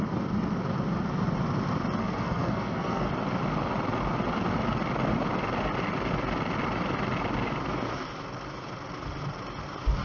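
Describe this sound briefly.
Car driving: steady road and engine noise.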